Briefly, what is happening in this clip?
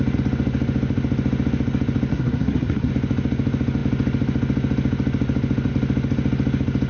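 KTM 350 EXC-F's single-cylinder four-stroke engine idling steadily.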